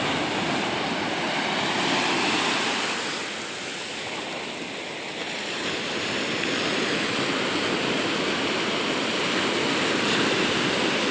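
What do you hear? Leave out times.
Small sea waves breaking and washing up a sandy beach: a steady hiss of surf that rises and falls in three long swells.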